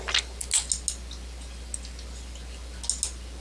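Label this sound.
computer mouse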